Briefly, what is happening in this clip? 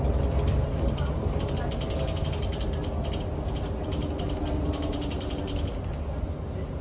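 Cabin sound of a 2002 Jelcz 120M/3 city bus underway.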